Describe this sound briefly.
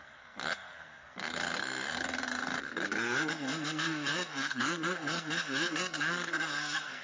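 1994 Yamaha YZ80's single-cylinder 80cc two-stroke engine revving hard and dropping back over and over as the dirt bike is ridden around a loop, its pitch climbing and falling with the throttle and cutting off sharply between bursts.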